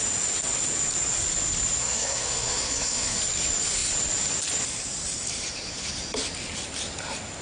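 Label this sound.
bamboo sticks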